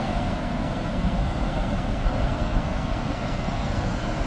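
Steady rushing of creek water flowing over the streambed, an even noise with a low rumble underneath.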